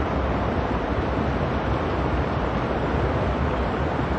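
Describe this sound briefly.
Water of a rocky stream rushing steadily: an even, unbroken noise.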